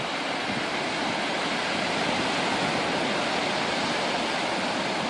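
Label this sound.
sea waves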